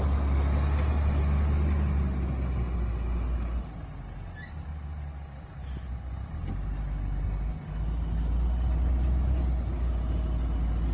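Diesel engine of a loaded Tata tipper truck running as it pulls away over rough ground, a deep steady rumble that drops back for a few seconds midway and then comes up again.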